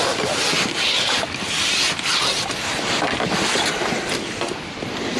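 Jacket fabric rustling and scraping against the camera in uneven bursts, with a few short knocks, as a landing net is drawn in by its handle and lifted out of the water.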